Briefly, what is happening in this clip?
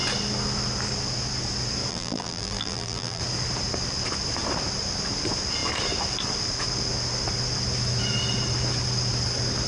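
Steady high-pitched insect chorus, with a few faint clicks and short chirps scattered over it.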